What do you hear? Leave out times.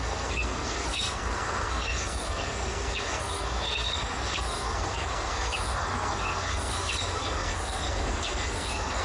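Cicadas shrilling in chorus in a persimmon orchard at the height of summer.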